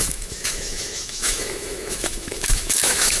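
Footsteps crunching and rustling through dry bamboo leaf litter and brush, a run of small crackles with a few louder crunches about two and a half seconds in.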